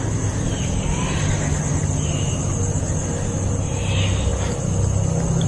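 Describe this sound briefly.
Night-time outdoor ambience with crickets chirping steadily over a low hum.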